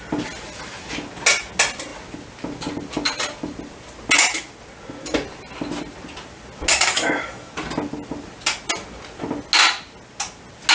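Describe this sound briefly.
Clinks and clanks from a stainless-steel pot still and its metal fittings being handled as it is put back together on the stove. The knocks come irregularly, about a dozen and a half, and a few ring briefly.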